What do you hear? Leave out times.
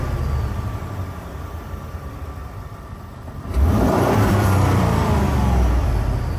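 The 3.5-litre EcoBoost twin-turbo V6 of a 2016 Ford F-150 being revved while the truck stands still.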